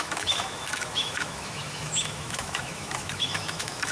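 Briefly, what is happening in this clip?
Steller's jay pecking through a steel bowl of peanuts in the shell: many sharp, irregular clicks and knocks of shells against each other and the metal bowl.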